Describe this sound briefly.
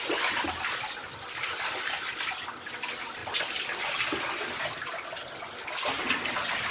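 Handheld shower spray running, water splashing onto soaked clothing and into a bathtub of standing water.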